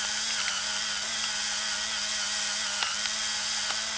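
ONECAM Gravity battery-powered electric pepper grinder running steadily upside down, its small motor giving a constant whine as it grinds black peppercorns at a medium setting, with a few faint ticks.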